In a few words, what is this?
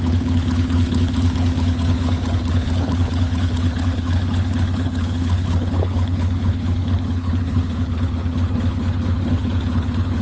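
motorcycle engine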